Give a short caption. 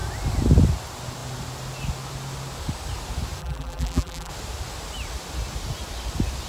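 Wind buffeting the microphone in irregular gusts of low rumble, with a few faint, short bird chirps.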